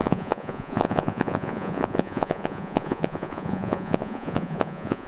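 Fireworks display: aerial firework shells bursting in a rapid, irregular string of sharp bangs and cracks, several a second.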